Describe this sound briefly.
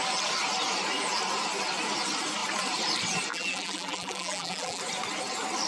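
A large flock of common starlings chattering on the ground: a dense, steady mass of many overlapping short high calls and whistles.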